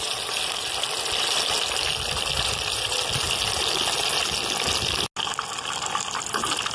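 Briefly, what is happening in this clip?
Whole masala-coated fish frying in hot oil in a pan: steady sizzling with scattered crackling pops.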